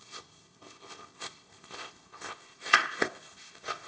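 Kitchen knife cutting a whole pomegranate in half on a wooden board: a run of short cutting strokes through the rind, with two sharper knocks about three seconds in.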